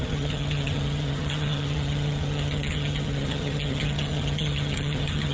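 Computer keyboard typing, a scattering of short, irregular key clicks over a steady electrical hum.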